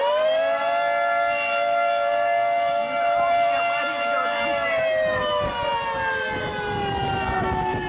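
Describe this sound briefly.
Outdoor tornado warning siren wailing, sounding a tornado warning.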